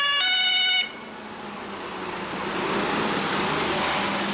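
German fire engine's two-tone siren sounding its alternating high and low notes, cutting off about a second in. Then the engine and road noise of the Mercedes-Benz turntable ladder truck swell as it drives past with blue lights on.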